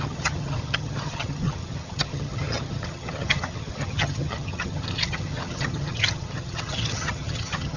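Close-up eating sounds: biting and chewing, with small clicks and crackles of duck eggshell being peeled by hand. A single thump stands out about a second in.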